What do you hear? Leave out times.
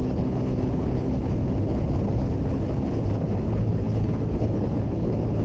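Bajaj Pulsar 125's single-cylinder engine accelerating hard from a standstill through the gears, its pitch climbing and dropping back at each upshift.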